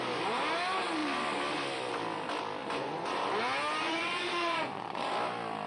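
Sport-bike engine revved hard again and again, its pitch climbing and falling back in blips about once a second. At times it overlaps a second engine revving.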